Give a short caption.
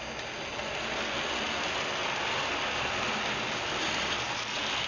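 HO-scale model passenger train, a steam locomotive with its coaches, running past on the layout track: the steady rolling rumble of small wheels on the rails and the locomotive's motor.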